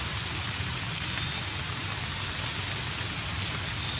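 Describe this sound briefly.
A steady hiss with a low rumble underneath.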